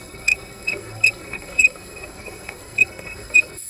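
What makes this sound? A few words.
mechanism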